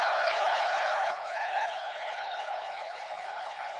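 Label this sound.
crowd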